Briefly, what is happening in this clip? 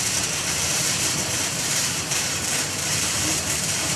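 Gas-metal-arc (MIG/MAG) welding.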